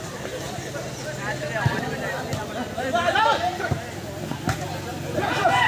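Football crowd of spectators shouting and calling out, with louder shouts about three seconds in and again near the end. A few sharp knocks stand out.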